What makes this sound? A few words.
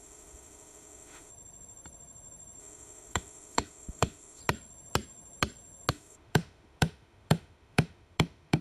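hatchet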